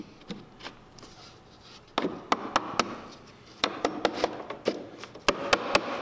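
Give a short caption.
Claw hammer tapping the top edge of an oriented strand board panel to seat its slot down into the mating panel of the building form.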